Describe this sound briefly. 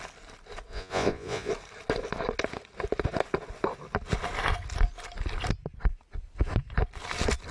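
A beagle mouthing and gnawing at a GoPro, its teeth and muzzle scraping and knocking on the camera housing right at the microphone: a dense run of irregular clicks, crunches and scrapes.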